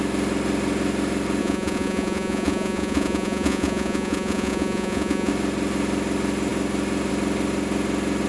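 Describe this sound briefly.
Whirlpool Indiana 1400 front-loading washing machine in its spin cycle, the drum spinning fast with a steady, unchanging hum of low tones over a mechanical rush.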